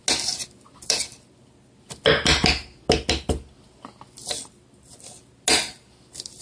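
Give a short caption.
Kitchen knife chopping lettuce on a hard countertop.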